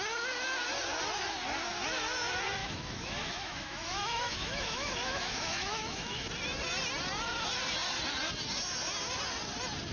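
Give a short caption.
Several radio-controlled 4x4 off-road buggies racing on a dirt track.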